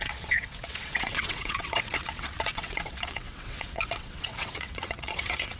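Irregular clicks, taps and clattering from a fish trap being handled as a snakehead fish is taken out of it, over a steady low rumble.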